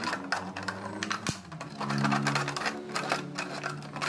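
A knife blade sawing through the thin wall of a clear plastic jar: the plastic crackles and clicks quickly and irregularly as the blade cuts.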